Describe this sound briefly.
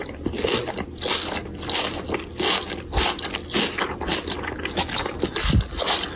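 A person chewing a mouthful of fresh hand-made tofu topped with kimchi, heard up close.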